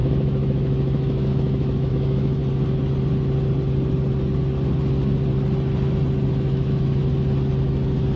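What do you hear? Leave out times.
Helicopter in flight, heard from on board: a steady engine and rotor drone with a low hum and a higher hum over it.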